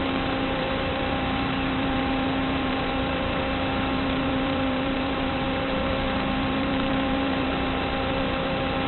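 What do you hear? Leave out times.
Steady hiss with several constant humming tones: static and electrical interference on the audio channel of an analog FPV video link, carrying no real sound from the quadcopter.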